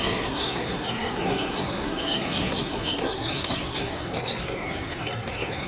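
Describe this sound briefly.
Songbirds chirping and singing, many short calls and trills overlapping, over a steady background hiss.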